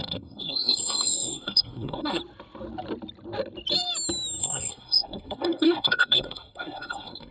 Lithuania. lake Rubikiai, a scull
recorded with contact microphones. Unnerving sound move nets of the paddle on the scull.
31 July 2011, ~16:00